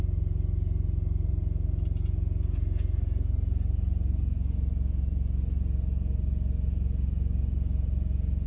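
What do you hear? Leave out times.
Heavy diesel truck engine running at a steady low hum, heard from inside the truck's cab.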